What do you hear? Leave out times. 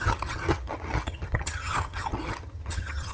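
A person biting and chewing crunchy, icy green slices close to a clip-on microphone, with irregular crunching throughout.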